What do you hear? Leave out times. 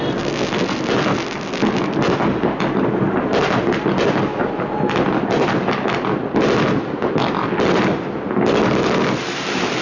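Many New Year fireworks going off at once over a city: a continuous rumble of booms with sharp cracks and crackling bursts.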